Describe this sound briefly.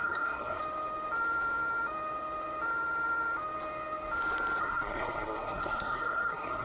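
German two-tone emergency siren (Martinshorn) sounding continuously, a high and a low note alternating steadily, heard from inside the cab of the emergency vehicle over its engine and road noise.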